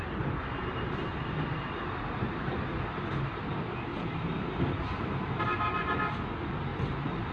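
Heavy construction trucks' engines running in a steady loud din, from a concrete mixer truck and a concrete pump truck. A short horn toot sounds about five and a half seconds in.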